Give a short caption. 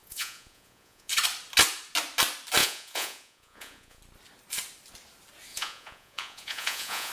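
Duct tape being pulled off its roll.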